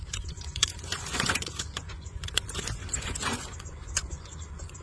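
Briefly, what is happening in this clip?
Close-up eating sounds: chewing of crispy fried food and many small crisp crackles as a whole fried chicken is torn apart by hand, over a steady low rumble.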